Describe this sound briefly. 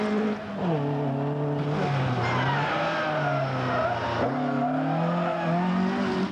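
Ford Escort rally car with a 1600cc stage 3 engine, driven flat out on gravel. The engine pitch climbs hard and steps down at each gear change over several passes, with the tyres sliding and spraying gravel.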